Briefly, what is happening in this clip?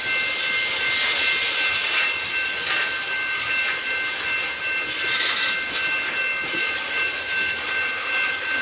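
Freight train tank cars rolling past, with a steady rumble of wheels on rail and scattered sharp clanks. A steady high-pitched ringing tone runs underneath.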